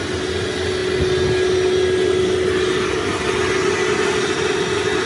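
Daniatech LiquidMaster batch mixer running: a steady whirring machine noise with a steady hum in it, from the unit's motor and pump.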